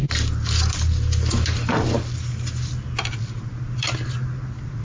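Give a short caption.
Scattered clicks and clinks of a screwdriver working a metal hose clamp loose and a hose being handled.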